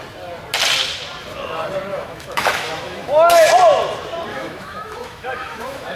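Two sharp cracks about two seconds apart, then a louder crack with a short shout, over the chatter of a large hall.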